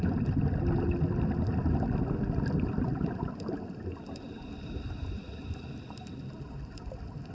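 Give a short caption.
Underwater rushing and crackling, with swells of bubbling noise.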